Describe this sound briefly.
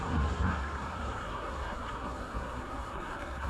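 Rental go-kart's four-stroke engine running at low speed on the slow-down after the race, with wind noise on the onboard microphone.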